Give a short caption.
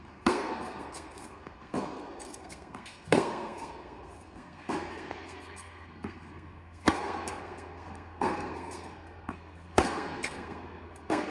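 Tennis rally on an indoor hard court.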